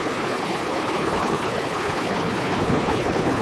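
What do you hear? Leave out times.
Steady rush of fast-flowing river water, growing slightly louder.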